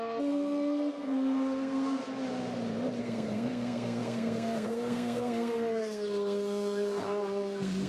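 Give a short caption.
Peugeot 306 Maxi rally car's four-cylinder engine at full throttle on a hill-climb run. The pitch climbs steadily through each gear and drops back at every upshift.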